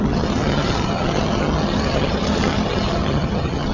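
A motor running steadily with a low drone, mixed with wind-like noise, cutting in abruptly at the start.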